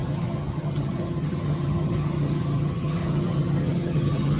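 A motor engine droning steadily in a low hum, slowly growing louder.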